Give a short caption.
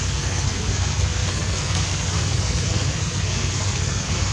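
Steady outdoor background noise: an even hiss with a low hum underneath, no distinct calls or knocks.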